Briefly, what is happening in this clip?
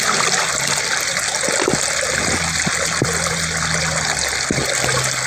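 Water splashing and running as a small pond is bailed out by hand with a plastic bucket to drain it for fish: a steady rush of water with frequent short, sharp splashes and knocks.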